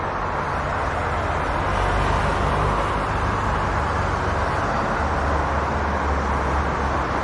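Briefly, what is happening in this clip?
City street traffic.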